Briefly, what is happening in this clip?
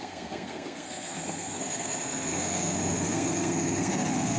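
Box Chevy Caprice's engine revving in two long surges as the car is driven up the ramps onto a flatbed car trailer, with a high, wavering squeal over the revs.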